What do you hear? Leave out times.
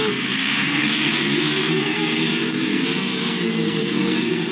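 Engines of several racing ride-on lawn mowers running together, their pitches repeatedly rising and falling as the mowers speed up and slow down around the track.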